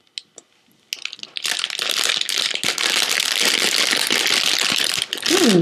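Crinkling of the wrapping around a marshmallow popcorn ball as it is handled. It starts about one and a half seconds in and runs as dense crackle for about four seconds, with a short falling tone near the end.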